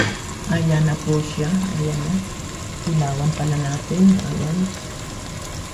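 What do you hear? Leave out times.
Meat and onions sizzling as they brown in a stockpot, with a spatula stirring and now and then knocking against the pot.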